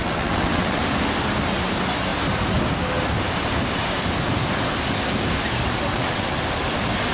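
Steady rush and splash of water blasting out of a fire hydrant that appears to have been knocked off, a jet about 50 feet high falling back onto the pavement.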